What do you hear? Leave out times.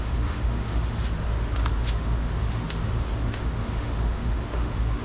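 Knife blade carving wood: short, sharp scrapes and ticks at irregular intervals as the edge cuts into the wood. A steady low rumble runs underneath throughout.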